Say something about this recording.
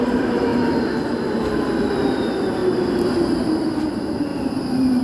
Sound effects > Vehicles
A tram is passing by and slowing down speed. Recorded in Tampere with a Samsung phone.